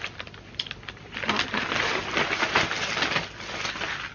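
Dried flowers and their brittle stems being handled, rustling and crackling in a run of irregular crisp snaps.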